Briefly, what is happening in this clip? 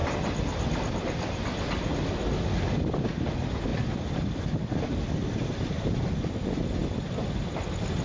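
Passenger train coaches running at low speed over pointwork and crossovers: a steady wheel-on-rail rumble with irregular clicks and knocks as the wheels cross rail joints and points. Heard from an open coach doorway.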